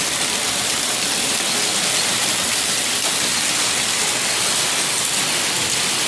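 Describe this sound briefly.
Märklin H0 model trains running on metal M-track, their wheels rattling steadily over the rails and points.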